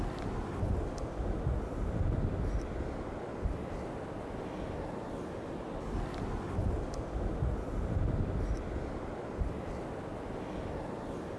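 Wind buffeting the microphone outdoors: a steady rushing noise with low rumbling gusts that swell and ease every second or two.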